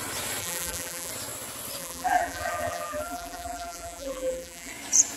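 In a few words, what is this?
rooster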